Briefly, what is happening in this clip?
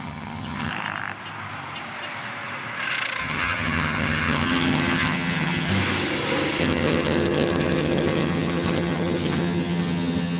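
Racing trucks' turbo-diesel engines running hard as a pack of trucks passes.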